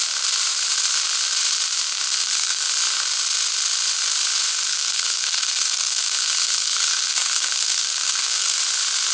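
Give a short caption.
MIG welding arc on steel plate, 0.035-inch wire fed vertical-up.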